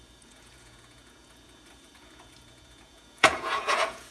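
A faint low hum, then about three and a half seconds in a sudden clank followed by a brief scraping clatter: a metal fork striking and scraping in a skillet of spaghetti.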